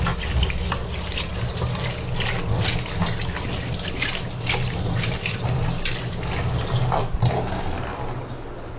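Ragi-flour and spinach pakodas deep-frying in hot oil in a kadai: a steady sizzle with many sharp crackles and pops.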